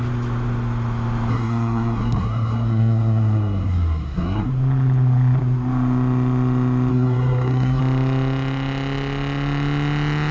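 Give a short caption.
Porsche 944's four-cylinder engine running hard under load.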